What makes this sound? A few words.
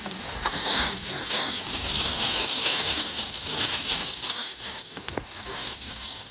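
plastic bag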